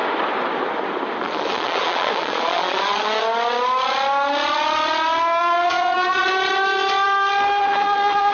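The noise of a rockslide down a mountain slope gives way to a civil-defence warning siren winding up. From about three seconds in, the siren rises in pitch and then holds a steady tone.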